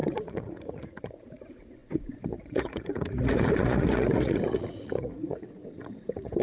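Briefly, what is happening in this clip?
Scuba diver breathing out through a regulator, heard underwater.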